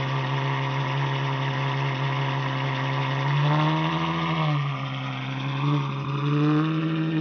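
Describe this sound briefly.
Ferrari F12 Novitec N-Largo S's V12 engine firing up cold, flaring briefly and settling into a steady fast cold idle.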